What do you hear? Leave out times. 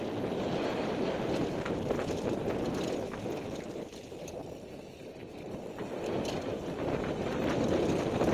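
Mountain bike descending a dirt and gravel trail.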